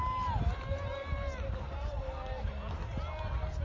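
Spectators' voices calling out and talking, held and gliding in pitch, over a steady low rumble of wind on the microphone.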